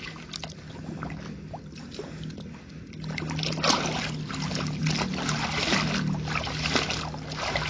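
A hand sloshing and splashing through muddy water in a tub while rinsing mud off plastic toys, with short splashes. A steady low hum runs underneath and gets louder about three seconds in.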